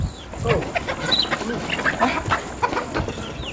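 Chickens clucking, with many short, quick chirps and scattered clicks.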